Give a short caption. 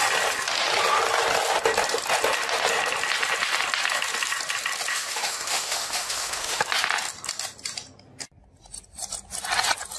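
Dozens of glass marbles rolling and clicking against each other down a zigzag wooden popsicle-stick track, poured from a plastic toy truck's bin.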